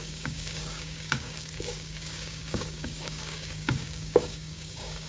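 Minced lamb and onion filling sizzling in a pan as it is stirred, with scattered scrapes and knocks of the utensil against the pan, one sharper knock about four seconds in.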